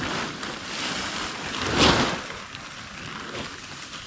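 Rain and wind noise in a forest, with a louder rush about two seconds in.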